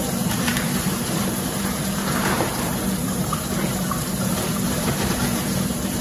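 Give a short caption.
Kitchen tap running steadily into a sink.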